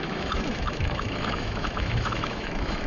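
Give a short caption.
Bicycle riding on a gravel road: a steady low rumble from the tyres, with irregular small clicks and rattles from stones and the bike.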